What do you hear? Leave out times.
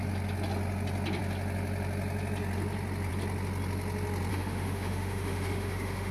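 Caterpillar E70 hydraulic excavator's diesel engine running steadily while the boom and bucket work.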